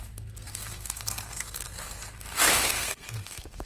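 Dry leaf litter rustling and crinkling as a hand works among the leaves to pick a mushroom. One louder rustle comes about two and a half seconds in.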